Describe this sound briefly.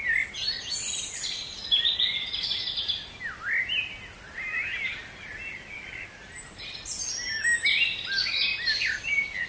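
Several wild birds chirping and calling at once in short, overlapping phrases.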